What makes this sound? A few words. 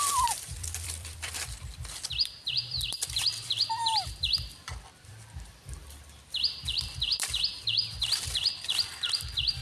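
bird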